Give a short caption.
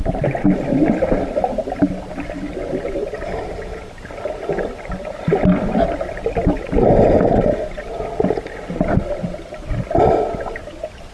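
Underwater noise heard muffled through a camera's waterproof housing: water moving and gurgling, with scattered clicks and knocks and a few louder rushes.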